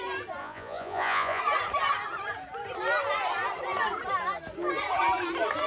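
A crowd of young children's voices, many high voices talking and calling out over one another at once.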